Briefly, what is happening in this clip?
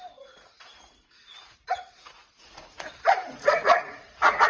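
A dog whining and barking at intervals.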